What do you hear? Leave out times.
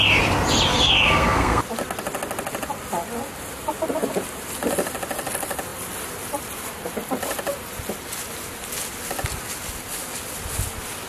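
Wild birds chirping in short scattered calls over a steady outdoor hiss.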